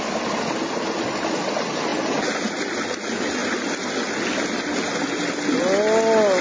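Shallow river rushing steadily over and between boulders. Near the end comes one short voice-like sound that rises and falls in pitch.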